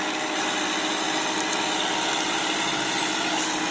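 Massey Ferguson 265 tractor's three-cylinder diesel engine running steadily with an even beat, working hard to pull a heavily loaded sugarcane trolley.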